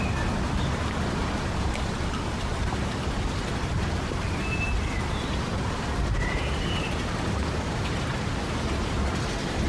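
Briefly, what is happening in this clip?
Water pouring and trickling from a plastic watering can's spout onto potting compost in plant pots.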